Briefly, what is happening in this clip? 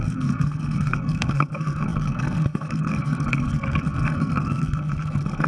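Mountain bike riding noise picked up by a camera mounted on the rider or bike: a steady, even drone with many short knocks and rattles as the bike runs over a rough dirt trail.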